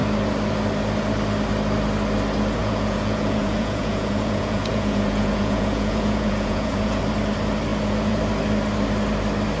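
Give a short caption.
Steady low machine hum with several fixed tones, unchanging throughout.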